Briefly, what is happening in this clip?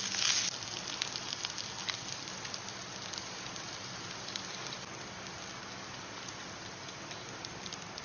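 Chopped garlic and chilli flakes sizzling in olive oil in a nonstick frying pan.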